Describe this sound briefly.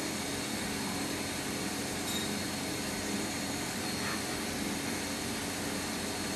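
Daewoo Mynx 500 vertical machining centre.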